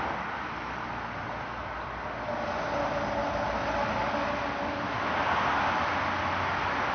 Poznan, overpass at Witosa freeway - above freeway
as usual heavy traffic on the freeway in both directions. all sort of sounds of passing cars. tires roar on the tarmac.